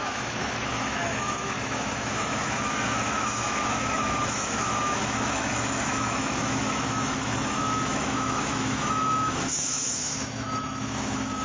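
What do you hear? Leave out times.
Pierce fire engine reversing: its diesel engine runs steadily while the back-up alarm beeps over and over.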